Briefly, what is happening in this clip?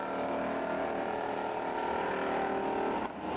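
Engines of several demolition race trucks running together as they lap a speedway oval: a loud, steady mix of engine noise.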